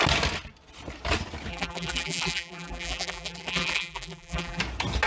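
Plastic and metal parts of an inkjet all-in-one printer clicking and clattering as they are pried and pulled apart by hand, with several sharp clicks at irregular intervals.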